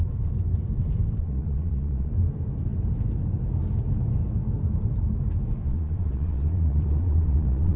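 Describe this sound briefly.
Car on the move heard from inside the cabin.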